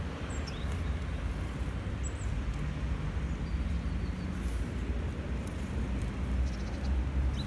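Steady low outdoor rumble, with a few faint high chirps about half a second in and near the end.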